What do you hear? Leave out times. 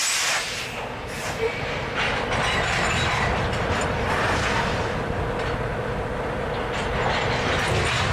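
Double-stack intermodal freight train rolling past: steady rumble of wheels on rail with a steady hum, and several short, louder bursts of clanking or squealing from the passing cars.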